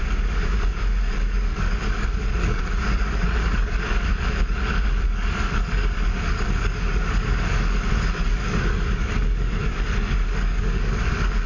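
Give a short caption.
On-board sound of a Kawasaki Versys 650 parallel-twin ridden at steady road speed: wind rushing over the microphone with the engine running underneath, a deep, even rumble that does not let up.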